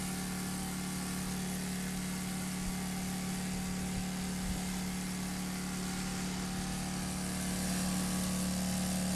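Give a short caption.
JACK industrial walking-foot sewing machine stitching a folded leather bag handle.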